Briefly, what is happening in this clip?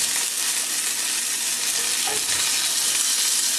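Red snapper fillet sizzling steadily as it sears in oil in a cast-iron skillet, with a few light knocks from a spatula in the pan.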